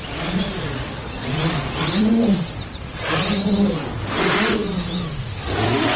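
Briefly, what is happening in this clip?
Small quadcopter's motors and propellers whining, surging up and falling back in pitch several times as the throttle is punched during an attempted flip.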